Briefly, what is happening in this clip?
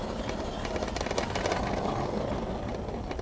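Garden-railway model train running along its track, wheels rattling on the rails.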